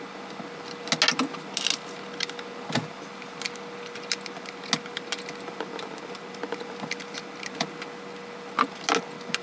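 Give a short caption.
Handling noise of a small circuit board, wires and tools on a tabletop: scattered clicks, taps and rustles.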